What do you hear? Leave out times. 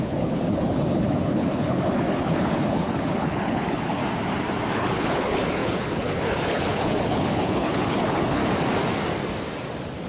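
Ocean surf breaking on the beach.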